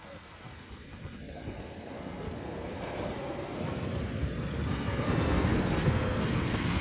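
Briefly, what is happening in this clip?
Heavy sea surf breaking and washing over rocks.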